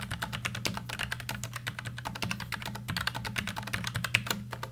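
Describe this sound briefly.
Continuous fast typing on a full-size Logitech MX Mechanical keyboard with low-profile Kailh tactile brown switches and ABS keycaps: a dense run of muted, clicky keystrokes.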